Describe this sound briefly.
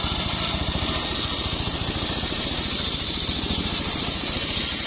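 Engine-driven homemade circular sawmill running steadily, its large blade ripping a trembesi (rain tree) log lengthwise.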